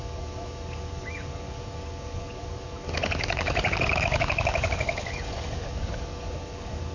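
A bird's rapid trilling call, about two seconds long and falling slightly in pitch, a little under halfway through. Short high chirps of small birds come now and then around it.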